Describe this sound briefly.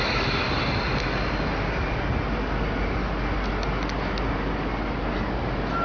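Sotetsu 8000-series electric train pulling slowly into the station platform, a steady rumble of wheels and running gear.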